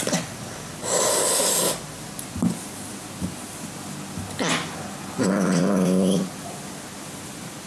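Siamese cat hissing for about a second, then two short sharp spitting sounds, then a low growl lasting about a second near the end: an aggressive warning at the other cat.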